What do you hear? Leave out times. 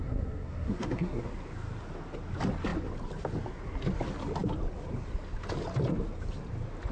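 Small boat rocking on the water: water slapping and knocking irregularly against the hull over a low rumble, with wind on the microphone.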